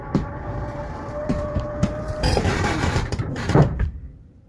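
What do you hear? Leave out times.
Slide-out room mechanism of a 2005 Monaco Windsor motorhome running as the room is brought in, a steady whine that creeps slightly up in pitch.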